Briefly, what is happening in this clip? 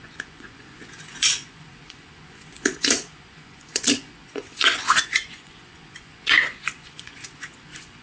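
Slime and its plastic container handled close to the microphone.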